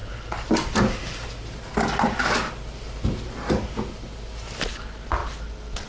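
A scattered series of light knocks and clicks, about seven or eight over several seconds, like objects being handled and set down.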